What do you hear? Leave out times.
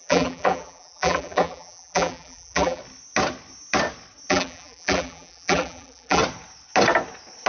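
Hammer driving steel nails into rough-sawn wooden floor planks.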